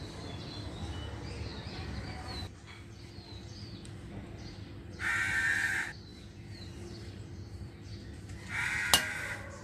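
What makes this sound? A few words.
crow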